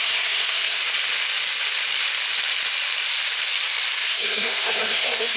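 Beef liver cubes with chopped onion and garlic sizzling steadily in hot soybean oil in a large metal karai.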